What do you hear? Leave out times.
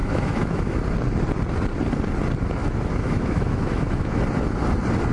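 Steady riding noise of a Yamaha XT660Z Ténéré cruising at highway speed: wind rushing over the microphone, with the engine and tyre noise underneath.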